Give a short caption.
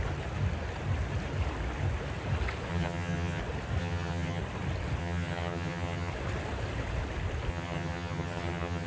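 Shallow rocky stream flowing over stones, a steady rush of water.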